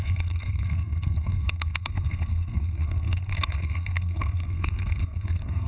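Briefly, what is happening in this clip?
Steady low rumble of wind and vibration on a moving action camera's microphone, with scattered clicks and rattles.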